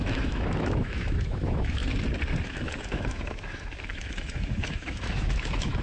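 Wind buffeting the microphone of a mountain bike riding downhill fast on a dirt trail, over tyre noise and many small rattling clicks from the bike.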